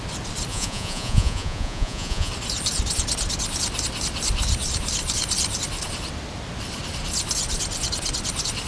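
A Mora 746 knife edge is stroked quickly back and forth across a handheld diamond sharpening stone, making a rapid rasping scrape. The strokes come in three runs with brief pauses about one and a half and six and a half seconds in. He is working to fix a bent, dulled edge.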